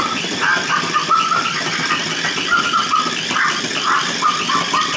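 Two small terriers playing and making short, high-pitched yips and whines, several a second in an irregular run.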